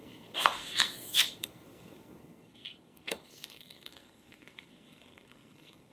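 Stainless-steel cake ring being slid up off a set cheesecake, its clear acetate collar rustling and scraping in three short rasps about half a second in, then a single light click a couple of seconds later.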